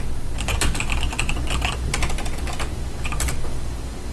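Typing on a computer keyboard in a few short bursts of keystrokes with pauses between, as commands are entered to assemble and run a program.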